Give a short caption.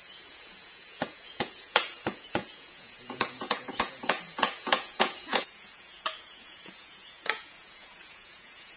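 Machete chopping and splitting damp wood to get at the dry inner wood for tinder.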